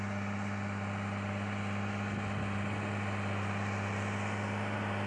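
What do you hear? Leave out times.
New Holland T8030 tractor's diesel engine running steadily under load while pulling a plough, a loud, even low drone.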